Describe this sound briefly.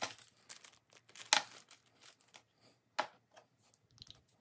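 Hands handling small pistol parts and a red dot sight on a bench covered in paper towels.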